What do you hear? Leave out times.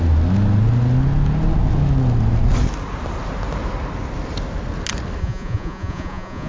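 A car engine driven hard.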